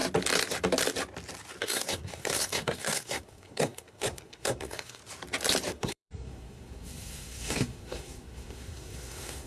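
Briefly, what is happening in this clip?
Hands kneading and squeezing slime.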